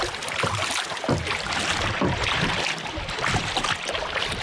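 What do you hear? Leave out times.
Lake water lapping and splashing against a kayak hull close to the microphone as the kayak is paddled along. A few sharp knocks stand out.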